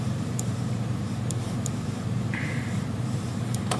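Steady low electrical hum with several faint computer mouse clicks, two of them close together near the end, as a map is zoomed in.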